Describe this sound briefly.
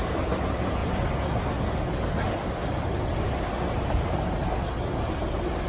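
Freight train of enclosed autorack cars rolling past, a steady noise of steel wheels running on the rails.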